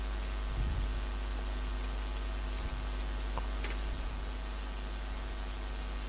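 Steady low electrical hum with hiss from an open recording microphone, with a couple of faint clicks about halfway through.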